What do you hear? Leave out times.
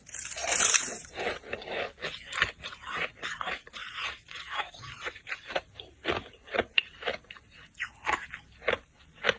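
Ice being bitten and chewed close up.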